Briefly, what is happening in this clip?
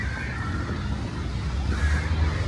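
Street traffic.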